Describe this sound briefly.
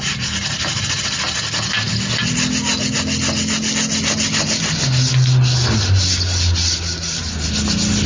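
A stiff brush scrubbing the wet, rusty cast-iron frame of a Singer treadle sewing machine base in fast back-and-forth strokes.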